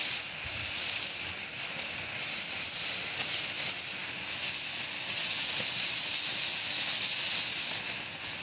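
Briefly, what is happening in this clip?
Sparklers burning with a loud fizzing hiss that swells and eases.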